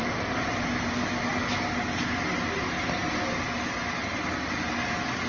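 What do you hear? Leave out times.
Industrial machinery in a factory running with a steady hum, several constant tones over a rushing noise.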